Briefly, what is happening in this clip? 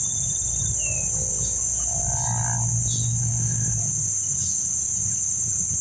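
Crickets chirring in one steady, high-pitched drone that does not break.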